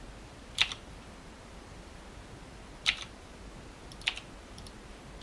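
A computer keyboard clicking: four separate key presses spaced one to two seconds apart, over a steady low hum.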